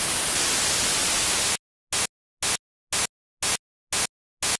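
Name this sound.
static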